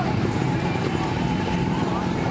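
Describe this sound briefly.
Busy street ambience: road traffic running steadily, with background voices talking.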